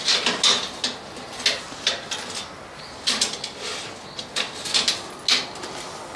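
Light clicks and knocks, about ten scattered over five or six seconds, of freshly bent 13 mm steel arch pipes being handled, knocking against each other and against the bending form. The loudest come about half a second in and near the end.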